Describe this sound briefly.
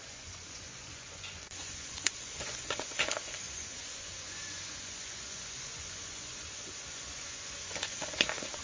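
Eel pieces deep-frying in hot oil in a wok: a steady sizzle, with a few short knocks as a wooden spoon stirs them.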